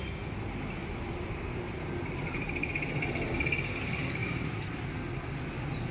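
Steady road-traffic rumble of passing cars, with a high, rapidly pulsing trill from about one and a half to four seconds in.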